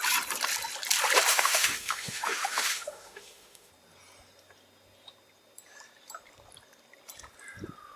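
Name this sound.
water splashing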